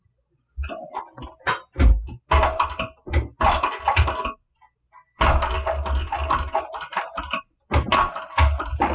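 TechSew 2750 Pro walking-foot industrial sewing machine top-stitching a folded leather tab onto a zipper end. It runs in several bursts of rapid needle clicking over a low motor hum, stopping briefly between them.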